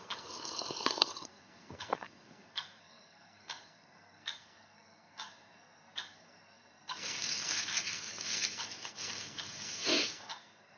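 A sip from a coffee cup, then soft ticks a little under a second apart in a quiet room. Near the end comes a long breath and a sniff.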